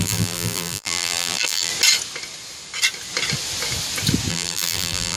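Metal spoon scraping and clinking against a frying pan while scooping out a fried egg, with a few sharp clinks, the strongest a little under two seconds in.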